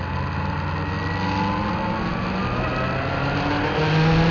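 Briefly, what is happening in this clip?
Motorcycle engine heard from the bike itself, accelerating through the gears.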